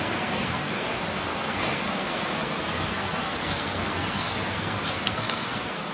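River water flowing steadily, with a few brief high bird chirps a little past the middle.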